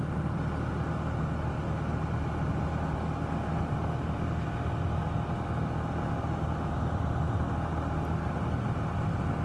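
125 cc motorcycle engine running steadily at light throttle, cruising at about 60 km/h in sixth gear, heard from on the bike. The note holds even with no revving or gear change.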